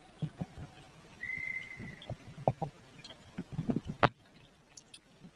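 Small scattered taps and clicks of fingers and bowls as food is eaten by hand from plastic and steel bowls. A short high steady whistle comes about a second in, and a single sharp click past the middle is the loudest sound.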